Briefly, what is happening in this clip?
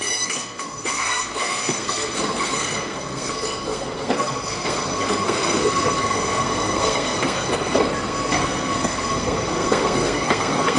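Train wheels squealing against the rails on curved track, several high shrill tones held together.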